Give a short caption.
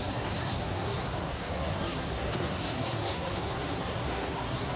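Chickens clucking and calling faintly a few times, over a steady outdoor background with a high hiss and a low rumble.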